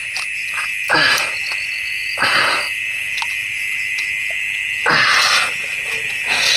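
Night chorus of frogs and insects: a steady high-pitched trill, broken by about five loud short sounds, some of them falling in pitch.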